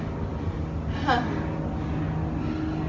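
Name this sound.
interval timer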